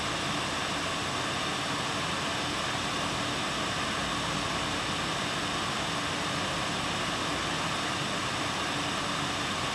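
Steady, even hiss with a faint hum, nothing else: the recording's background noise, a low room tone.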